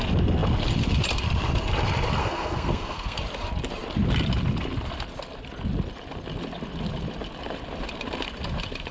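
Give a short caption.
Mountain bike rolling over a rough trail.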